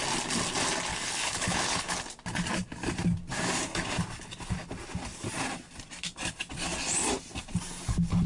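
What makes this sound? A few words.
plastic bag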